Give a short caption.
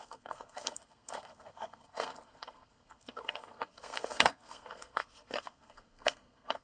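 Small beads clicking against each other as they are pushed tight along a strung necklace wire.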